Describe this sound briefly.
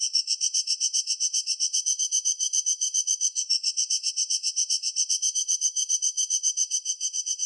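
Looped recording of an eagle's call used as songbird tutoring (masteran) audio.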